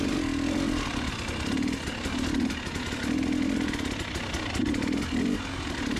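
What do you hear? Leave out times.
Motorcycle engine running under load, revving up and down over and over.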